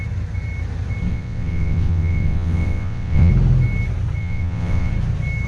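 Reversing alarm on heavy site machinery beeping steadily about twice a second, over a diesel engine running. The engine revs up briefly about three seconds in.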